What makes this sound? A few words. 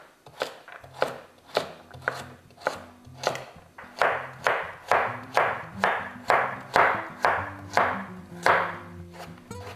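knife chopping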